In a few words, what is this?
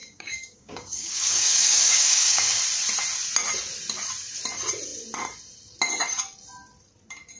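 sizzling oil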